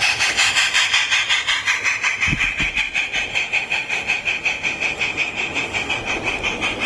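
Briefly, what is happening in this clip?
Small live-steam model narrow-gauge locomotive (16mm scale, 45 mm gauge) pulling away at speed.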